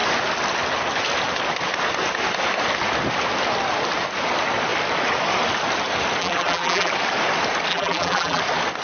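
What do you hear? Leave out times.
Small waves washing against a rocky shoreline.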